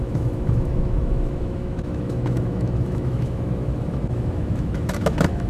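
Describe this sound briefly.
Skateboard rolling on a concrete sidewalk: a steady rumble from the wheels, broken by many sharp, irregular clacks of the board and wheels against the pavement.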